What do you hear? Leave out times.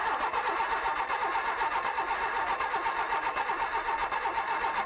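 Truck engine on a test stand being cranked by its electric starter motor: a loud, steady starter whine with a regular pulsing as the engine turns over without catching.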